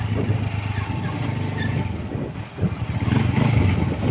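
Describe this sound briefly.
A vehicle engine running steadily on the move, heard on board with road and wind noise.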